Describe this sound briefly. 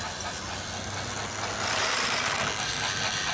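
Battery-powered Plarail toy train running on plastic track: its small motor hums while the wheels tick in a quick, even rhythm over the track.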